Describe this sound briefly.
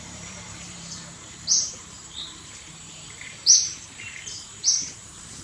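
A bird calling.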